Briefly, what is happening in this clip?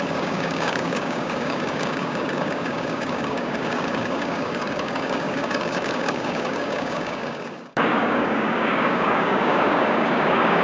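The Pratt & Whitney PW4000 jet engines of a Korean Air Airbus A330-300 run steadily as it departs.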